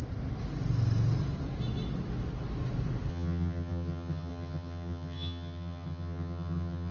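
Steady low background rumble that swells briefly about a second in, with two faint light clicks.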